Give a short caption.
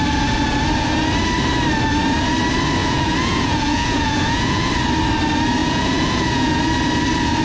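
Motors and propellers of a Cinelog 35 cinewhoop FPV quadcopter whining steadily.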